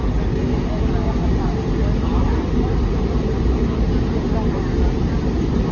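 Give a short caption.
Airbus A320neo cabin noise while taxiing: the engines running at low taxi power, a steady, even rumble heard from inside the cabin.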